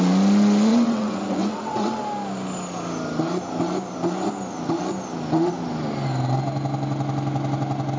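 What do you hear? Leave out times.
Diesel farm tractor engine running at high revs under heavy load while pulling a weight-transfer sled, its pitch climbing.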